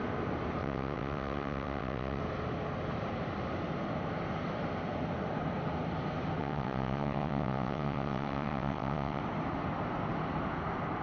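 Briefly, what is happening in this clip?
Airbus A350-900's Rolls-Royce Trent XWB jet engines at taxi idle: a steady rushing hum with a faint whine.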